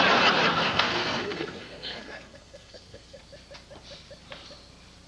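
Sitcom audience laughter after a punchline, loud at first and fading away over about two seconds into quiet.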